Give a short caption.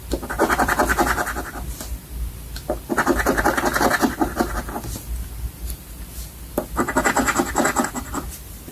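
A coin scratching the coating off a paper lottery scratch-off ticket in about seven short bursts of quick strokes, with pauses between.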